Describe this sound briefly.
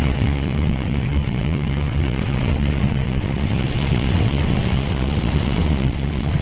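Wind buffeting the microphone in a steady low rumble, with water washing along the shore beneath it.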